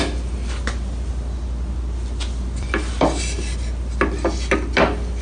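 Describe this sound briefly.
Handling noise from a flat steel utility blade and an old wooden handsaw handle being picked up and fitted together on a workbench: rubbing and scraping.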